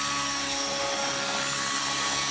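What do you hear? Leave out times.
Align T-Rex 700 radio-controlled helicopter, its nitro glow engine and rotor blades running hard in aerobatic flight. A steady engine whine holds its pitch for most of the time.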